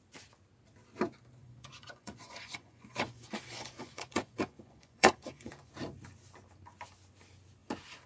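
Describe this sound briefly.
Paper and stickers being handled on a desk: scattered soft rustles and rubs with small taps and clicks.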